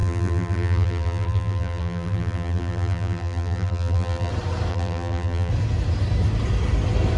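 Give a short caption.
Freight train led by GE ES44C4 and ES44AC diesel locomotives passing close by. The horn sounds a short blast.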